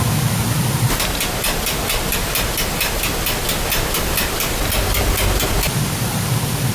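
Countertop rotisserie oven's mechanical dial timer ticking, about four to five ticks a second, with a faint low hum of the running oven under it; the ticking starts about half a second in and stops about five and a half seconds in.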